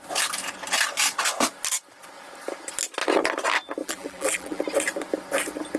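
Feijoas being set down and halved with a kitchen knife on a wooden chopping board: irregular short knocks and clicks of the blade and fruit against the board.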